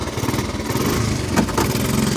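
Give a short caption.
Honda C70 single-cylinder four-stroke motorcycle engine running on a 3D-printed carburetor just after starting.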